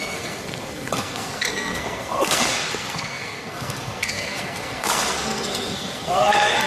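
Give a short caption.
Badminton rallies: rackets striking the shuttlecock in sharp cracks at irregular intervals, mixed with short high squeaks of shoes on the court mat.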